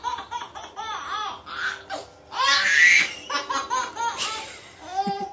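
A baby laughing hard in a string of short, high-pitched bursts, loudest about three seconds in.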